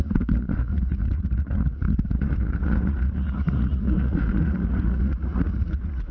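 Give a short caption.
Wind rumbling on the microphone of a snowboard-mounted action camera, loud and steady.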